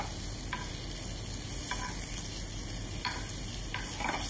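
Daikon radish slices frying in butter in a frying pan, a steady sizzle as they brown. A few light clicks of a metal spoon against the pan as the hot butter is spooned over them.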